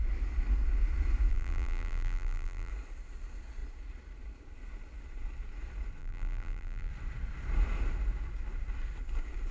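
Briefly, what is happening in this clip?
Wind buffeting a head-mounted GoPro's microphone during a snowboard run.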